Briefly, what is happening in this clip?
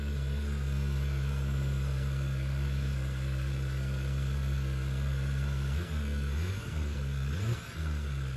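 BMW S1000RR inline-four engine breathing through an Akrapovic slip-on muffler.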